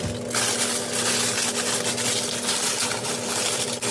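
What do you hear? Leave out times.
Plastic food packaging crinkling and tearing as packaged Philly steak meat is unwrapped, with a few light knocks of handling, over a steady low hum.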